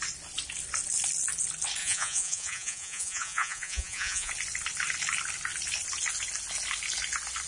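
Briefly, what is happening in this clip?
Floured shrimp deep-frying in hot cooking oil.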